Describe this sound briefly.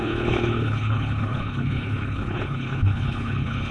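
Quad (ATV) engine running while riding over a rough grass trail, its note shifting a few times with the throttle.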